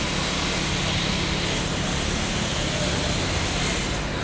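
Steady loud hiss of street noise with a faint low hum under it; the highest part of the hiss eases about three and a half seconds in.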